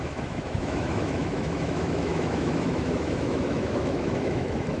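Rain falling steadily, with a low, even rumble underneath that grows a little louder after about a second.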